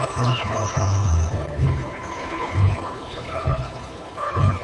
I just went outside the yard, nearer to forest